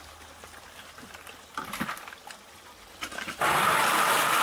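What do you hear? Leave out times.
Peeled walnuts pouring out of the discharge door of a Meltem C-120 walnut peeling machine into a plastic crate.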